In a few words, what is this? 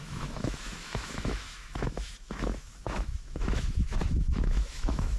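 footsteps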